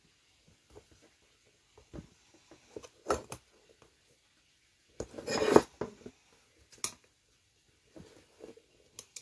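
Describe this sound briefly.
Thin screwdriver clicking and scraping against a diecast metal toy fire-engine body as it is worked into a hole to push out a rubber bush: scattered short clicks and scrapes.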